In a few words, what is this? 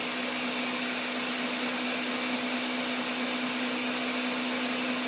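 blender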